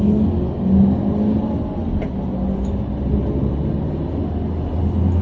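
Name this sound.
car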